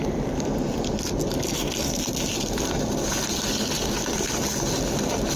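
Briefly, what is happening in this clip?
Plastic wrapping on a book being crinkled and torn open by hand, with fingernails rather than scissors.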